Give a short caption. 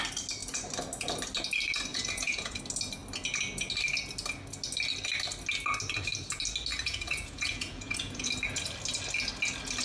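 Hot oil sizzling and crackling in a saucepan around a cherry tomato deep-frying in it: a dense, irregular spitting that goes on steadily.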